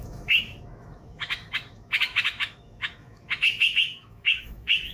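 Red-vented bulbul calling: short, sharp chirps, some single and some in quick runs of three or four.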